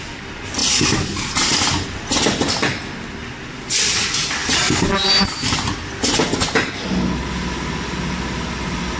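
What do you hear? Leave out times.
Mask earloop welding machine cycling as it welds ear loops onto mask blanks.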